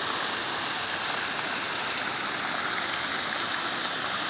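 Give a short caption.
Forest stream rushing over rocks and pouring in a small waterfall over a fallen log: a steady, full rush of water.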